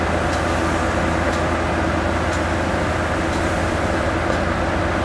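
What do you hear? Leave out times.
Steady room tone.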